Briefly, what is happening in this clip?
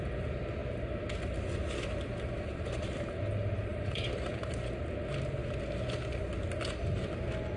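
Steady low rumble of a restaurant dining room, with a few light, sharp clicks of metal tongs and chopsticks against the tabletop grill and dishes.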